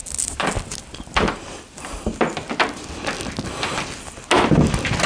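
Light scattered knocks and rustles of a power cord being dragged and moved aside, with a sharper knock about four and a half seconds in. Near the end a machine motor starts up with a steady hum.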